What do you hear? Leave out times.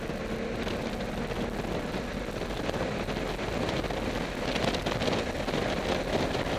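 Heard from inside a BMW's cabin on a race track at speed.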